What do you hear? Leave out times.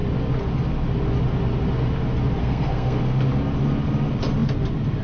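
Kubota 7060 tractor's diesel engine running steadily, its pitch rising and falling a few times as it works, with several sharp knocks scattered through.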